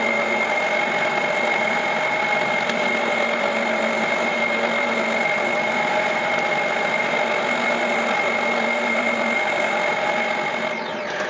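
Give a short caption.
Drill press running with a steady whine while its bit cuts into a small steel lathe chuck.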